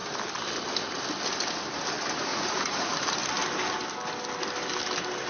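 Heavy rain pouring down: a steady, dense hiss with many sharp drop hits.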